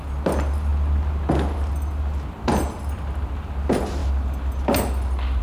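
Slow, even footsteps on a wooden parquet floor, about one step a second, each a sharp knock, over a steady low hum.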